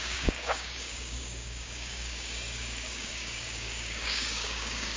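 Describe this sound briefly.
Small waterfall pouring over stepped rock into a pool: a steady rushing hiss of falling water.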